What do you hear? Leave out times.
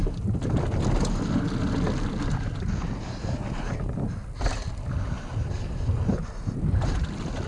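Wind buffeting an action camera's microphone as a mountain bike descends, with continuous tyre rumble and rattling from the bike. There are a few sharp knocks.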